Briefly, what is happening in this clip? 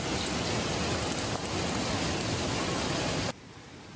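Gorengan fritters deep-frying in hot oil.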